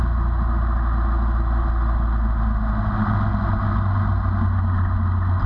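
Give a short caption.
Ducati 848's 90-degree L-twin engine running as the motorcycle is ridden through a series of bends, heard from a camera mounted on the bike. The engine note rises and falls with throttle over a continuous rush of road and wind noise.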